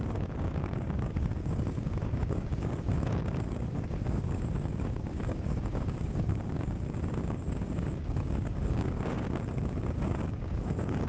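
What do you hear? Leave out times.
Wind noise buffeting the microphone over a BMW F 850 GS motorcycle's parallel-twin engine, held steady while riding at speed.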